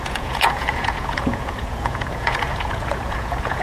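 Handling clicks from a baitcasting rod and reel: one sharp click about half a second in, then a few faint ticks, over a low steady rumble.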